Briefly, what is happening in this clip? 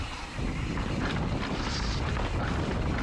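Wind buffeting the microphone of a bicycle descending a rough dirt trail, with the bike's frame and parts rattling and knocking over bumps and steps.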